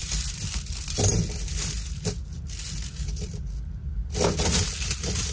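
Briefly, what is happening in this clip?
Crinkling and rustling of jewelry packaging being handled, in two irregular spells with a quieter gap between them.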